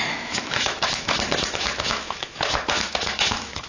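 A deck of tarot cards being shuffled by hand: a quick, irregular run of crisp card flicks and clicks.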